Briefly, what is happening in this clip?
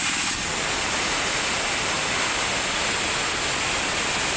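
Band sawmill running loud and steady.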